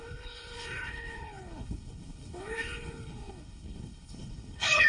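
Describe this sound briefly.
Domestic cat meowing: a falling meow tailing off.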